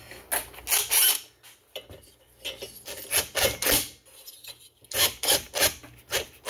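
Cordless power driver with a socket, run in several short rasping bursts to tighten the reverse-thread nut on a vintage chainsaw's flywheel.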